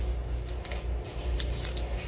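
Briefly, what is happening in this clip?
Cut adhesive vinyl decal being weeded by hand: a pointed weeding pick scratching and ticking along the backing sheet while scraps of vinyl peel away and crinkle, in irregular short strokes, over a steady low hum.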